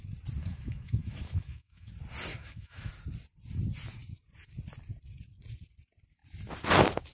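Footsteps and paws crunching and rustling on a thin layer of snow over grass. There are a few short breathy bursts, the loudest near the end.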